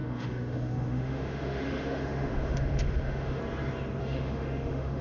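Boat motor running with a steady hum, and two sharp clicks close together about three seconds in.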